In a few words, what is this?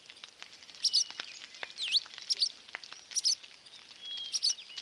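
bird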